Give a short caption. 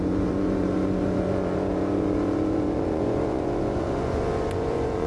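Stock car's V8 engine heard from inside the cockpit at speed, under steady road and wind noise.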